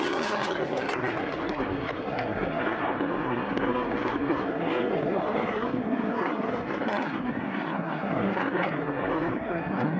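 Saab JAS 39 Gripen fighter jet's single Volvo RM12 turbofan engine running at display power as the jet manoeuvres overhead: a loud, steady rushing noise with a ragged crackle through it.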